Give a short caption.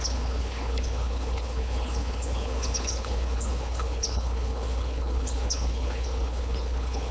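Outdoor field ambience: scattered short, high chirps at irregular intervals over a steady low hum.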